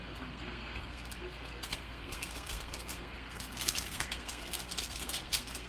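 Crinkling and tearing of a foil trading-card pack wrapper being opened by hand: a scatter of sharp crackles that starts about one and a half seconds in and grows busier near the end.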